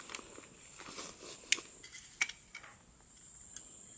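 Split firewood knocking and clacking as pieces are stacked onto a stainless steel fire pit: several sharp knocks in the first three seconds, the loudest a little under two seconds in, over a steady high-pitched hiss.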